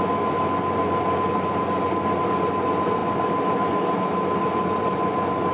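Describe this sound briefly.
Cabin drone of a Saab 340B's two General Electric CT7 turboprop engines and propellers in flight, heard from inside the cabin: a steady high whine on one note over a low hum, unchanging throughout.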